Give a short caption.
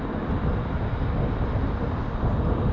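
Wind buffeting and road rumble from a bicycle ride, picked up by a handlebar-mounted action camera's microphone, with short knocks from bumps in the road.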